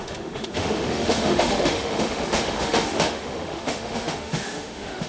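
Passenger train coaches rolling along the track, heard from an open door of a moving coach: a steady rumble with wheels clicking over the rail joints, getting louder about half a second in.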